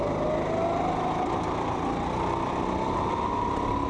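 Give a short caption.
Go-kart engine heard from the driver's seat during a lap.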